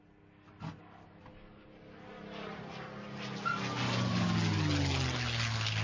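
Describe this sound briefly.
Scattered metal clicks and knocks as a screwdriver pries at a pressed-steel toy truck's wheel hub.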